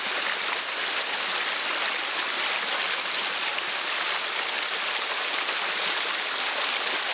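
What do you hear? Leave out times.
River water rushing over rocks, with a small cascade pouring down, as a steady loud rush.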